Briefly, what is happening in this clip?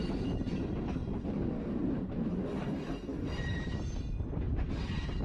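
A passenger train heard from on board, running over a steady rumble, with its steel wheels squealing against the rails. The squeal comes and goes as high-pitched whines several times.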